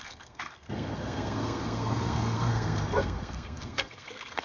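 A motor vehicle's engine hum with road noise, swelling and then cutting off, lasting about three seconds from about a second in.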